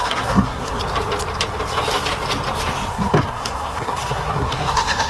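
Goats bleating, once near the start and again near the end, with a few sharp knocks in between.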